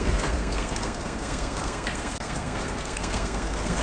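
Steady low hiss and hum of room tone, with no distinct event.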